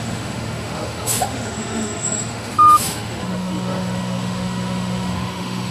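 Flatbed tow truck's engine running as it pulls up, with one short, loud beep about three seconds in. After that the engine settles into a steady hum.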